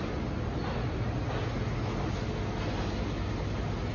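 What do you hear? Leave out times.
Class M5 diesel locomotive running at low speed as it shunts past, its engine a steady low drone that shifts pitch a few times.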